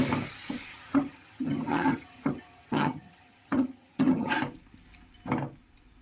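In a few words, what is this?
spatula stirring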